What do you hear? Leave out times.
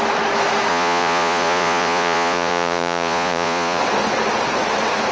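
Steady rushing in-flight noise in a Boeing E-3 Sentry's cockpit, airflow and jet engines, with a faint steady hum.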